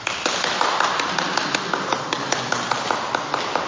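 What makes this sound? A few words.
hand slap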